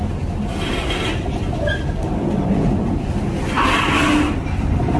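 Heavy diesel engines rumbling steadily, with a short hissing burst about a second in and a louder one around four seconds in.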